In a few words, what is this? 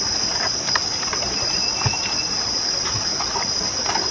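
insects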